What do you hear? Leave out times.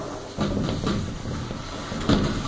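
A paper towel scrubbing along the metal bottom track of a shower enclosure, a rough rubbing with a few knocks of the gloved hand against the frame.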